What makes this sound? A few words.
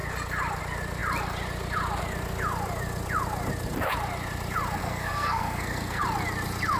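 car engine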